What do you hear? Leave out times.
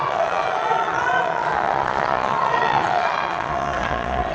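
A basketball being dribbled on a hardwood court, with voices carrying through the arena around it.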